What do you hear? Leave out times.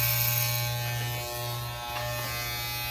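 Electric hair clippers running with a steady buzz as they shave hair down close to the scalp, with a hiss on top that comes and goes as the blades move over the head.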